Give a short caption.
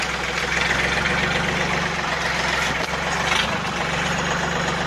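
Yanmar 1145 tractor's diesel engine running steadily while pulling a five-shank subsoiler through the soil, its note stepping up and down with the load. A few short knocks stand out over it.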